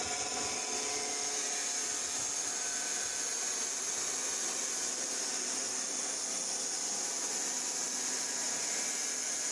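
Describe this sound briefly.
Rhino 500 band sawmill cutting lengthwise through a log: the band-saw blade and its motor running steadily under load, with a steady high-pitched whine.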